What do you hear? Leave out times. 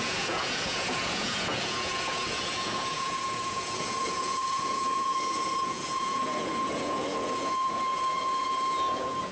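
Strasburg Rail Road No. 90, a 2-10-0 steam locomotive, approaching and passing close with a freight train, the sound of the engine, rods and wheels on the rails growing steadily louder.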